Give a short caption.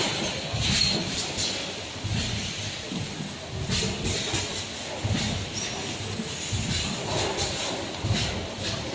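Automatic bottle filling line running: a steady mechanical clatter with frequent irregular clicks and knocks as bottles move along the conveyor and through the machine, over a faint steady high whine.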